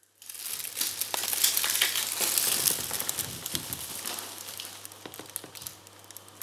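Wrapper and backing of an adhesive bandage crinkling as they are peeled open and handled, with dense crackling that starts about half a second in and eases off in the second half. A low steady hum runs underneath.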